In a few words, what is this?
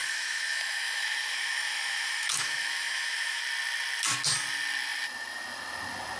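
VCR mechanism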